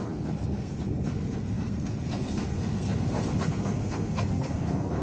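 Coaches of a steam-hauled passenger train behind GWR Castle-class 4-6-0 No. 5029 Nunney Castle rolling steadily past, the wheels clicking over the rail joints.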